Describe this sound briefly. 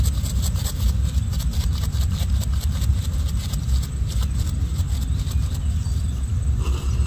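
Low rumble of wind on the microphone.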